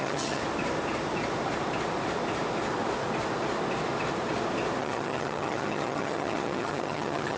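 Diesel locomotive running close by: a loud, steady engine noise with a faint regular ticking.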